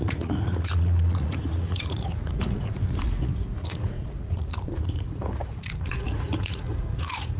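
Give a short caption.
Two people eating close to the microphone: wet chewing and biting into fried bhature and chole, broken by many short, sharp crunches, some of them bites of raw onion and cucumber.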